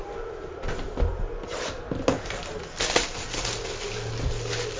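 Trading-card packs and cards being handled: a handful of short, soft rustles, with a faint low hum for a second or so near the end.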